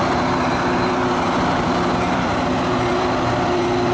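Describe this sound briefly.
Metra diesel locomotive's engine running loudly at close range as the commuter train starts to move.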